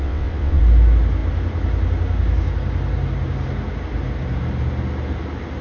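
A low rumble, loudest about a second in, then slowly easing off.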